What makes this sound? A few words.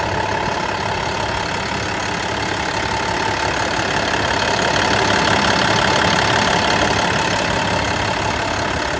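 diesel truck engine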